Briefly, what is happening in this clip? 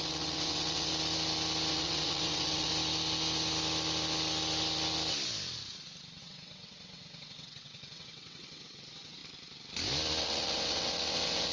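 STIHL KM 131 R Kombi engine driving an HL-KM 145 long-reach hedge trimmer, cutting a hedge. The engine is throttled up in three bursts.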